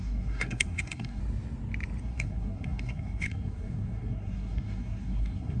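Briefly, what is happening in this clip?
Small die-cast toy car handled in the fingers.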